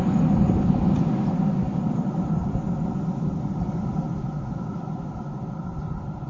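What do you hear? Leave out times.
ÖBB Talent electric multiple unit passing by on the rails.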